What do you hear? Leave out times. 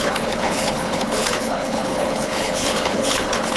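Computer-room sound: scattered keyboard and mouse clicks over a steady hum.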